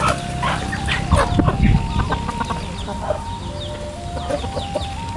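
Chickens clucking as they feed, many short calls overlapping, with a couple of low thumps about a second and a half to one and a half seconds in.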